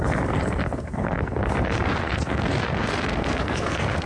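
Wind buffeting the microphone, a loud rumbling gust that builds through the middle and eases near the end.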